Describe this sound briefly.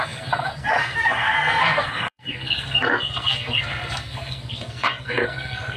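Chickens clucking.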